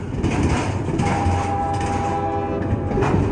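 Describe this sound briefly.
Freight train of loaded military flatcars rolling past close by: a steady rumble with rapid, regular clicking of steel wheels over rail joints.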